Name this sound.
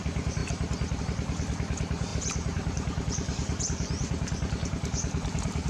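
motor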